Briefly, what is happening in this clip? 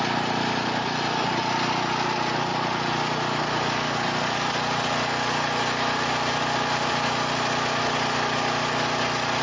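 John Deere 928E two-stage snowblower's engine running at a steady speed as the machine is test-driven after a new friction wheel was fitted.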